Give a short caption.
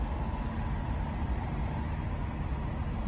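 In-cabin driving noise of a 2001 Ford E-350 camper van cruising at highway speed: a steady low engine drone over continuous road and tyre rumble.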